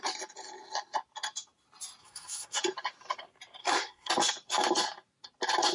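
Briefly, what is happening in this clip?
Irregular clicks, taps and scraping from a vintage Tonka toy truck's pressed-steel frame and body and a rubber-tyred toy wheel being handled and fitted together over a steel workbench. They come in short clusters with brief pauses between them.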